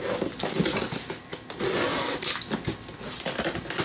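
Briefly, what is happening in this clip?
A knife slitting the packing tape and cardboard of a shipping box: a few faint clicks.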